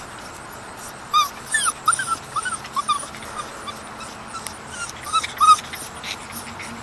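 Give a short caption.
Six-week-old Alaskan Malamute puppies whimpering and yipping in short, high, falling cries. The cries come in two main bunches, with a few lone cries between.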